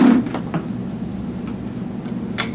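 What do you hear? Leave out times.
Hard plastic doll-chair parts being handled.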